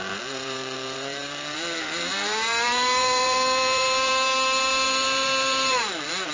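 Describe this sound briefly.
OS 46AX two-stroke model-airplane glow engine with its muffler on, idling steadily.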